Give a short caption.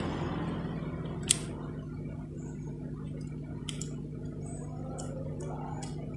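Scattered light clicks and taps of a small screwdriver and hard plastic parts as screws are undone from a toy RC off-road car's chassis.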